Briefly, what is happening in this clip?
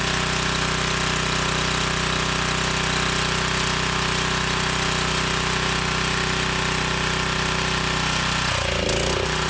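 Portable generator's Honda engine running steadily with its air filter removed.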